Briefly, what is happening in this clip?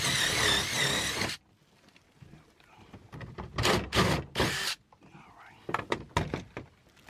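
Cordless drill driving screws to mount an HVAC zone control board, running in several bursts.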